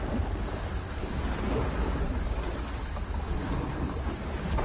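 Waves washing against the rocks, with wind buffeting the microphone.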